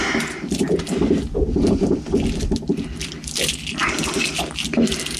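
A hooked gurnard being held in a cloth and unhooked by hand: faint, irregular clicking, rubbing and scuffling of fish, cloth and hook, with one louder knock about five seconds in.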